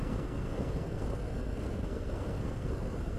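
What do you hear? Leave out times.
Harley-Davidson Low Rider ST's Milwaukee-Eight 117 V-twin running at a steady cruising speed, mixed with a steady rush of wind and road noise.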